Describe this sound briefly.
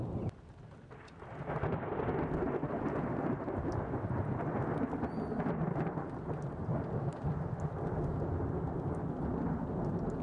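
Thunderstorm: long rolls of thunder over rain.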